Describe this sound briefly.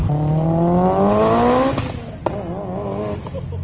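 Cars accelerating hard down a street past a crowd.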